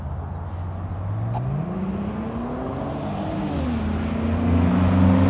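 A vehicle engine revving up, dropping in pitch as it changes gear about three and a half seconds in, then running steadily and growing louder.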